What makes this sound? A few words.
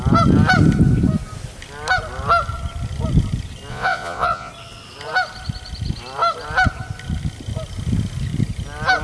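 goose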